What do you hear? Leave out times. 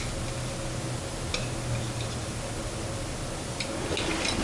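Small metal clicks and ticks from the blade-adjustment mechanism of a Harbor Freight No 33 bench plane as its knurled knob is turned and the blade set by hand.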